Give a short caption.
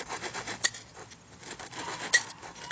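Small folding wood saw of a Henstrong 9-in-1 multi-plier cutting notches into a thin stick of wood in quick back-and-forth strokes, stopping briefly a few times.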